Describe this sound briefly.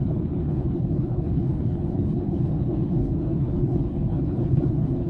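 Steady low cabin drone inside a Boeing 737-700 on the ground after landing, its CFM56-7B engines running at idle.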